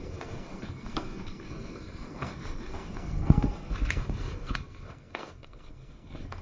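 A packaged cloth bandana being unwrapped and handled: scattered crinkles and clicks of plastic and card packaging, with a dull thump about three and a half seconds in.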